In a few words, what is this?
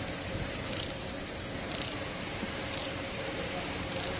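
ratchet wrench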